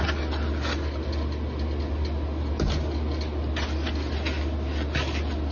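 Clear plastic wrapping crinkling and rustling as it is handled around a boxed air compressor, with scattered light clicks and a sharper knock about two and a half seconds in. A steady low hum runs underneath.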